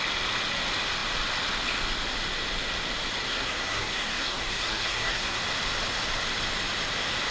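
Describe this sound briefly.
Waterfall pouring over the rock lip just below, a steady rushing hiss of falling water.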